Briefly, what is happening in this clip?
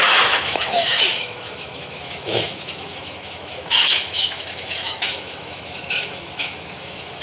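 Stainless-steel pots, plates and a ladle clattering and clinking as they are washed by hand, with rubbing and scraping between the knocks. Several sharp clatters come at irregular intervals.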